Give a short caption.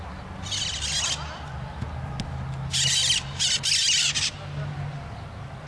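Birds squawking in harsh, raspy calls, several in a row.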